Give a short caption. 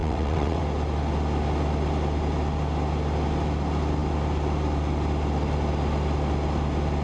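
Cessna 172's piston engine and propeller running at steady power in flight: a constant low drone with no change in pitch or level.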